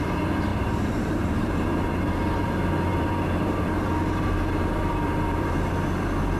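Steady low background hum, unchanging throughout, with a faint steady tone above it.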